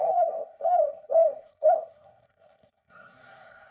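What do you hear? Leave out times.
Spotted dove (derkuku) cooing.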